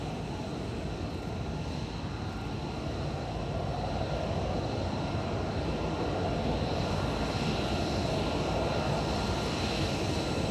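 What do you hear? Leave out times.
USAF F-35A Lightning II's Pratt & Whitney F135 turbofan running at taxi power as the jet rolls past close by.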